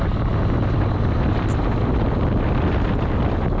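Triumph Speed Twin 900's parallel-twin engine running steadily while the motorcycle cruises, with wind noise on the microphone.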